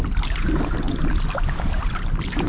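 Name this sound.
kayak paddling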